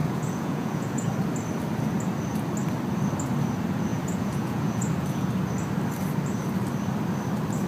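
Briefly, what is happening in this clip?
Insects chirping faintly and steadily: a high, evenly pulsing trill with short, sharper chirps repeating over it, above a low, even background rumble.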